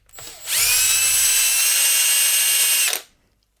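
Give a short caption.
Cordless drill whining as it drills out a diode hole in a printed circuit board to make it larger.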